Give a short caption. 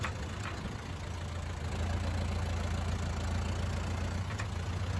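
John Deere utility tractor's diesel engine running steadily, heard close up from aboard the tractor as it carries a round bale on its front loader.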